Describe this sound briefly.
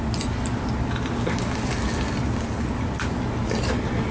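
Close-miked chewing of a Flamin' Hot Cheetos-coated fried chicken wing: scattered short crunches and wet mouth clicks, about a dozen spread through.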